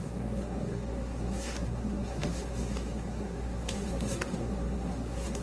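Trading cards being slid one behind another in the hand: a few faint, soft swishes and light ticks spaced irregularly, over a low steady hum.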